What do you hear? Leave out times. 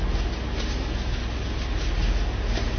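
Paper towel rubbing and rustling against the inside of a metal saucepan in a run of short wiping strokes, over a steady low hum.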